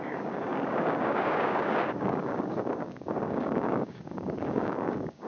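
Wind buffeting the microphone: a loud, gusting rush that dips briefly several times.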